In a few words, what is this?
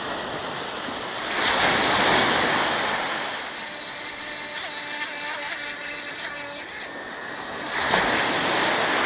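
ocean waves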